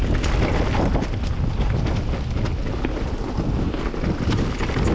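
Wind rushing over the camera microphone on top of the rumble of knobby mountain-bike tyres rolling down a dirt trail, with scattered clicks and rattles from the bike, a Canyon Torque:ON electric mountain bike, as it runs over the bumps.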